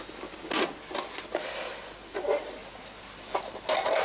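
Clicks and light knocks of a small box being handled on a table: one sharp click a little under a second in, then several softer taps and clicks.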